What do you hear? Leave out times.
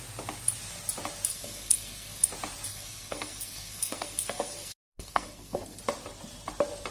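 Wooden spatula stirring and scraping chopped onions and green chillies in a nonstick frying pan, irregular scrapes and light taps over a faint sizzle of the onions softening in oil.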